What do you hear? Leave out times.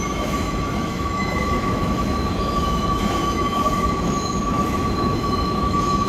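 New York City Subway 3 train of R62 cars pulling into a station, its wheels squealing in several steady high tones over the rumble of the cars, getting louder as it comes alongside.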